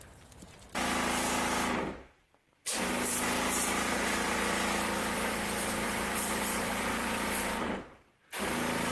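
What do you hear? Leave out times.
A small electric pressure sprayer runs with a steady hum while its wand jets water through a heat pump's coil, with a hiss of spray.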